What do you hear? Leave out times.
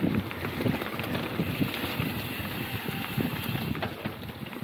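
Mountain bike rolling over a rough macadam track: tyres crunching on loose stone and the bike rattling in dense, irregular clicks, with wind rumbling on the microphone.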